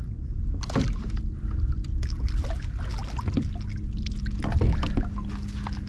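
Water lapping and sloshing around a kayak, with a steady low rumble of wind on the microphone. Two sharp knocks sound on the boat, about a second in and near five seconds in, while the landing net is being handled.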